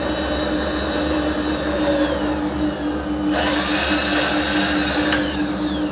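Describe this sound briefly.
Align power feed motor driving the Bridgeport milling machine's X-axis table, over a steady hum.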